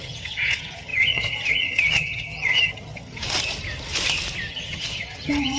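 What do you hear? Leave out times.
Dry coconut fronds rustling and crackling as they are handled, with small birds chirping in quick repeated phrases.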